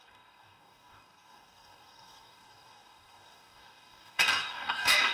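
Paneer slices starting to fry in a little oil in a non-stick pan over a gas flame, a faint steady hiss. About four seconds in, a sudden much louder burst of sizzling noise comes in, with a sharp knock just after.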